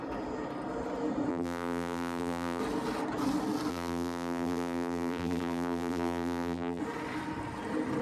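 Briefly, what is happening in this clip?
Roland vinyl cutter plotter cutting window tint film: its motors whir steadily with a pitch that shifts as the blade carriage moves back and forth across the film.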